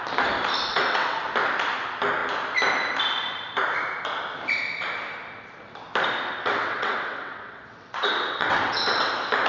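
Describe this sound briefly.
Table tennis ball being struck back and forth, sharp clicks off the rackets and the table in quick succession. The hits come in rallies separated by brief pauses between points.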